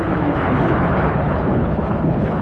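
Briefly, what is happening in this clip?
A motor vehicle's engine running with a noisy rumble.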